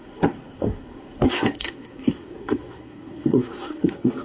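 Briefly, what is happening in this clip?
Marker writing on a cardboard box lid. A few scattered clicks and taps come first.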